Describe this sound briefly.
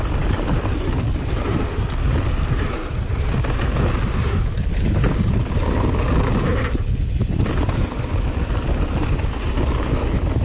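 Wind rushing over a GoPro's microphone together with tyre roar on a dirt and gravel trail as a mountain bike descends at speed, with occasional knocks from bumps.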